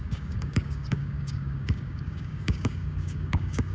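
An underinflated, flat basketball bouncing on an outdoor concrete court: about eight separate, irregularly spaced bounces, dribbles and catches, over a steady low hum.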